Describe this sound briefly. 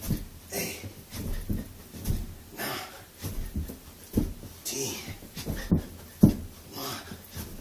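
A man breathing hard through a set of burpees.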